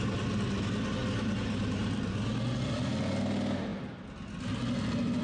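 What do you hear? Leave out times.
Turbocharged 6.0-litre gasoline LS V8 of a mega truck running at idle.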